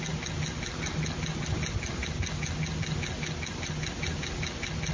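Hurst synchronous motor from an AR turntable running on its own with no pulley or belt, making a rapid, even ticking of several clicks a second over a faint low hum. The click is intrinsic to the motor itself, not caused by belt or pulley.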